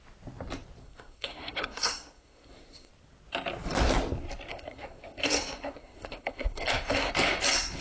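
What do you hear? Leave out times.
Irregular clicks, clinks and clunks of metal and plastic parts and tools being handled as the upper housing of an Oregon 520-120 bench chain grinder is bolted to its motor unit, with a few louder knocks along the way.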